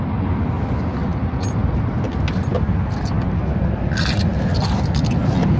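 A few short metallic clicks and jingles in the second half, the sharpest a single click just before the end, over a steady low rumble.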